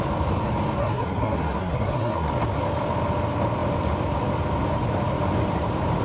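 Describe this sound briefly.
City route bus running, with a steady drone of diesel engine and road noise.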